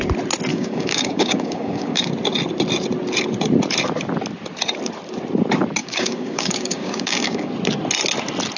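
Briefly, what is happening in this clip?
Irregular metallic clinks and taps as black-iron gas pipe fittings and tools are handled.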